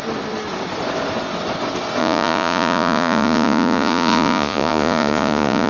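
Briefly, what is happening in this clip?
Yamaha R15 V3's 155 cc single-cylinder engine under the rider.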